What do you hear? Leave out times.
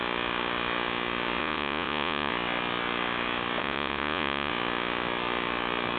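Steady electrical hum and hiss with no distinct sounds standing out above it.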